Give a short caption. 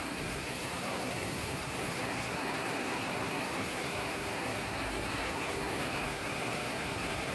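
Heavy rain falling: a steady, even noise that holds without a break.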